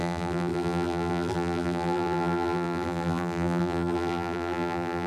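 Electric motor of a countertop pasta extruder, fitted with a spaghetti die, starting up and then running with a steady hum as it pushes out fresh pasta.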